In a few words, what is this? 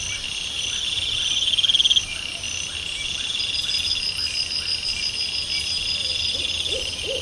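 cricket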